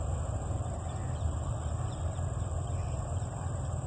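Low-level outdoor field ambience: a steady, high-pitched insect drone held unbroken, over a low rumble.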